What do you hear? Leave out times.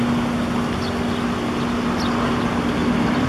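Steady low drone of a ship's engine, with wind and harbour water noise.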